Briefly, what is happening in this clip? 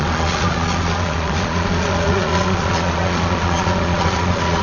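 New Holland FX48 forage harvester chopping standing maize and blowing the chop into a trolley, with a Ford 4000 tractor running alongside to tow it. Together they make a steady engine and machinery drone with a constant hum of several held pitches.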